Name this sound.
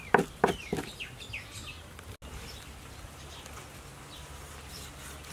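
spoon scraping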